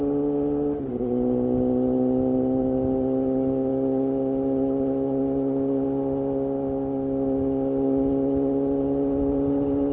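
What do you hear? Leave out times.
Suzuki GSX-R750's inline-four engine heard through an Akrapovic header and Spark silencer, running under way at steady revs.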